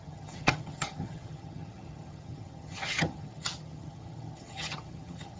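A stack of Panini stickers flipped through by hand, each sticker slid off the front and put to the back: a few sharp paper flicks and soft sliding swishes.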